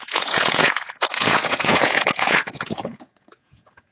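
A foil trading-card pack being torn open and crinkled in the hands: two spells of crackly tearing, each about a second long, dying away about three seconds in.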